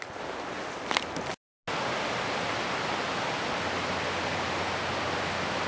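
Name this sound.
stream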